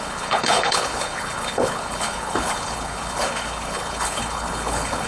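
A few sharp knocks and clatters, the loudest pair just under half a second in and a smaller one about one and a half seconds in, over a steady low rumble.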